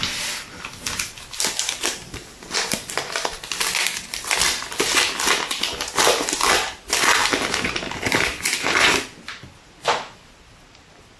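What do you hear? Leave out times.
Plastic wrapping of a Topps Match Attax trading-card multipack and its packs being crinkled and torn open by hand.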